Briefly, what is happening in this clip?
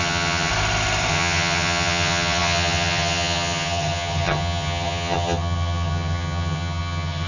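Suzuki Carry kei truck's small three-cylinder engine idling steadily.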